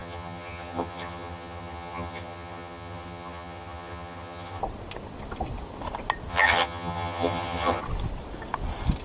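A drifting boat on small waves, water lapping at the hull with light scattered knocks. A brief sharp cluster of clicks about six and a half seconds in is the loudest thing.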